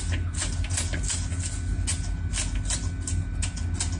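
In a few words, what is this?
scissors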